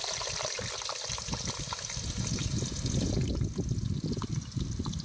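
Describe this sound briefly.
Thick-cut potato sticks dropped into hot oil for deep-frying, sizzling hard with a steady stream of crackles.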